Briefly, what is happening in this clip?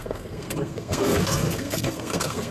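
A car's engine running under load as it rams and shoves against a police SUV, with several sharp metal knocks and bangs.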